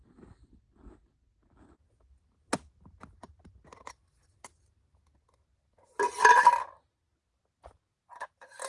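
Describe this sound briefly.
Handling of small backpacking cook gear: scattered light clicks and clinks.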